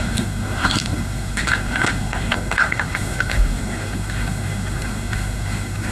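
Small clicks and taps of a screwdriver turning out the screws of a plastic-cased contactor, with one sharper click about two and a half seconds in, stopping about three and a half seconds in.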